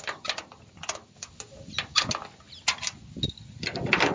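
Handling noise from a phone being moved about and brushing against a shirt: irregular clicks, knocks and rustles, thickest about four seconds in.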